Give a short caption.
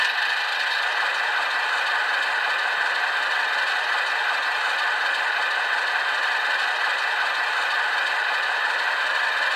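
Model diesel locomotive's sound decoder playing a BR Class 33 diesel engine sound through a small speaker, thin with no bass.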